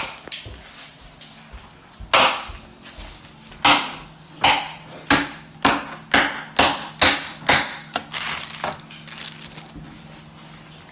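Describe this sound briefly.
Kitchen knife chopping lettuce on a plastic cutting board set on a wooden board.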